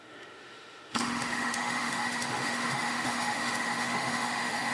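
KitchenAid Artisan stand mixer switched on about a second in, its motor then running at a steady low speed with a whine. The flat beater is creaming butter with sugar and eggs in the steel bowl.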